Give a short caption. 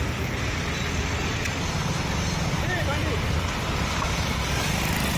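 Busy road traffic: engines of passing trucks, auto-rickshaws and motorbikes, with frequent short horn toots scattered through.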